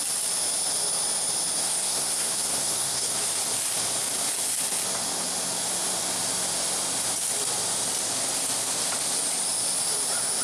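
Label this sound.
insects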